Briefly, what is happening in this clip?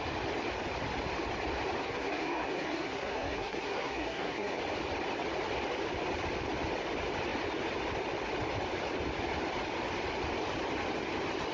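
Atlantic surf breaking and washing onto the shore in a steady, continuous rush of waves, with wind buffeting the microphone in low, uneven rumbles.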